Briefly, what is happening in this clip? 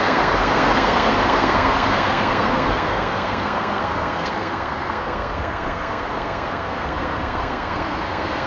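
Road traffic.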